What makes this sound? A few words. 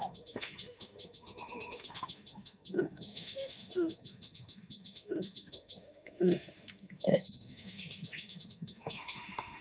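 chirping animal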